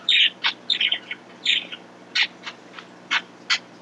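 A bird chirping: about a dozen short, faint calls, irregularly spaced.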